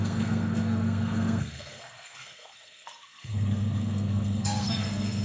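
Whirlpool Magic Clean top-loader's drain motor humming as it is powered to pull the drain valve open. It is a steady electrical hum that cuts off about one and a half seconds in and starts again nearly two seconds later.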